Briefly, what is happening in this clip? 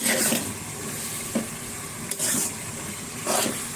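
Metal spatula stirring and scraping leafy greens in a hot karahi, with repeated clinks and knocks against the pan over a steady sizzle.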